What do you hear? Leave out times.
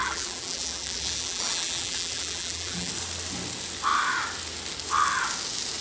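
Raw banana slices sizzling as they shallow-fry in oil in a nonstick pan, with a steady high hiss. Now and then wooden chopsticks click and scrape against the pan as the slices are turned.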